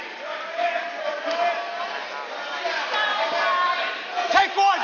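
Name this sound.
whistle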